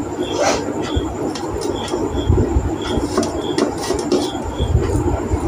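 Fingers mixing rice and curry on a steel plate: faint squishing with small scattered clicks and taps of the hand against the metal.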